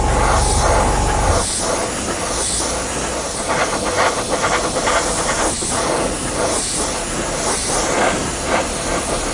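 Gravity-feed airbrush spraying base-coat paint: a steady hiss of compressed air that swells and dips as the trigger is worked. A low hum and a faint whistle under the hiss stop about two seconds in.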